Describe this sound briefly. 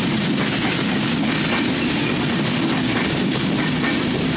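Maitree Express passenger coaches running past on the adjacent track, close alongside: a loud, steady rumble of wheels on rails with many small clicks and rattles mixed in.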